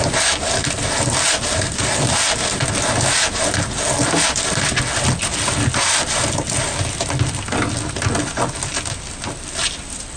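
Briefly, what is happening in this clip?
Deco mesh rustling and crinkling as hands spread, gather and scrunch it, a steady run of soft scattered crackles.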